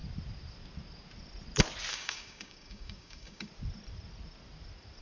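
A single .22 LR rimfire rifle shot about two seconds in, followed by a few faint clicks, over a steady high insect buzz.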